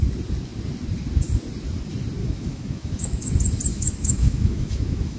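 High, thin chirps of a small bird. Single chirps come now and then, with a quick run of about six near the middle, over a low, uneven rumble of wind on the microphone.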